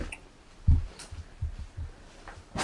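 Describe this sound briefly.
People moving about: faint rustling and footsteps on a wooden floor.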